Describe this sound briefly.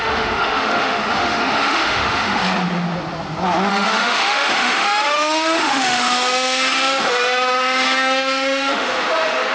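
Race car engines running hard uphill, one car after another: high-pitched engine notes climb and drop sharply at each gear change.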